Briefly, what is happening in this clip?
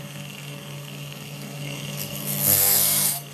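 Electric bench grinder with a large abrasive wheel running with a steady hum while a steel sword blade is pressed against it, grinding and throwing sparks.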